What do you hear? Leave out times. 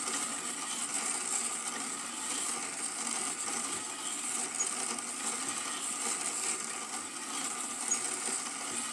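Super 8 film projector running: a steady mechanical whirr with a high whine, and a few light clicks.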